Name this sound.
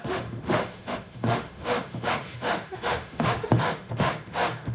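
corkscrew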